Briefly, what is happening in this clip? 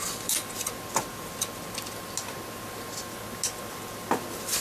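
A few scattered sharp clicks and taps.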